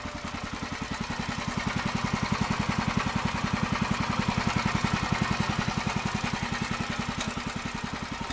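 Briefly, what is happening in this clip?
SMG Champion sawmill's engine running steadily at idle.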